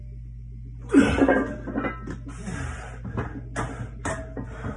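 A man's loud, straining exhale about a second in as he drives up out of a heavy barbell front squat, followed by quick, hard panting gasps between reps of a long set.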